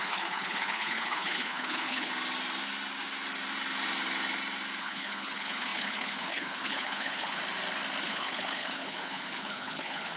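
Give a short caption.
Two diesel tractor engines labouring under heavy load as the tractors pull against each other, engine speed rising and falling, with a heavy hiss from the rear tyres spinning and churning the dirt.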